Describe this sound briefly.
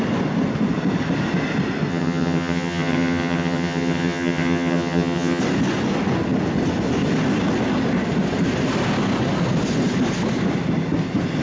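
A long freight train of loaded coal hopper wagons rolling past at speed.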